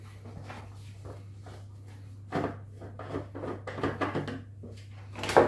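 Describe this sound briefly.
Hard plastic reverse-osmosis membrane housings and fittings being handled and set down on a table.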